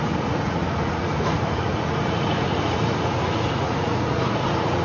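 A motor vehicle's engine running steadily, with a constant rumble and a faint high whine over it.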